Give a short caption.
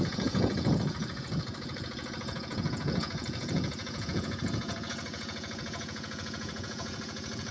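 The Yanmar TF65R single-cylinder diesel engine on a Quick Impala two-wheel hand tractor, running under load as the tractor pulls through wet paddy mud.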